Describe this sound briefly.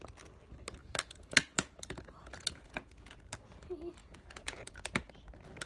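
Plastic toy packaging crinkling and crackling as it is pulled and torn open by hand: a string of irregular sharp crackles.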